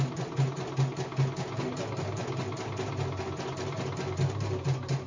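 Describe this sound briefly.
CNY E900 computerized embroidery machine stitching, its needle going up and down in a rapid, even rhythm as the hoop moves. It is running a test design after being repaired from a total failure.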